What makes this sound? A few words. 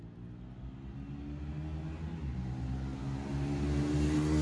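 motor vehicle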